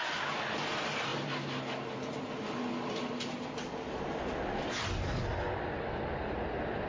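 In-car audio of a stock car's V8 engine running at low speed, with the car's body rattling. About four and a half seconds in there is a loud rushing burst, and then the sound turns duller.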